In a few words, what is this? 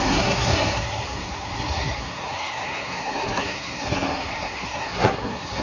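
freight train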